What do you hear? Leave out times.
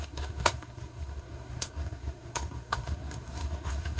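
Irregular small clicks and taps of a screwdriver and fingers on the screws and plastic of a Dell laptop battery as it is unscrewed and handled, over a steady low hum.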